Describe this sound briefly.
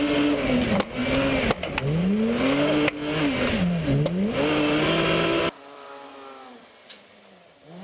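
Mitsubishi Magna front-wheel-drive V6 engine working hard at rally pace on a dirt stage, heard from the car itself.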